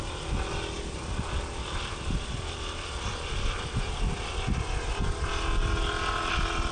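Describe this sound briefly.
Engine and propeller of a 35% scale Yak radio-controlled aerobatic model airplane flying at a distance.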